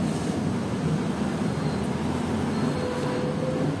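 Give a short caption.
Steady background road-traffic rumble, with a short vehicle horn toot late on.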